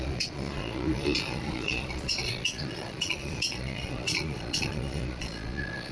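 A long spoon clicking and scraping against a small plastic cup and the rim of a blender jar as the cup's contents are scooped into the jar. There are a dozen or so sharp, irregular clicks over a low background hum.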